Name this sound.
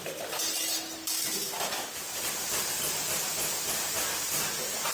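punch press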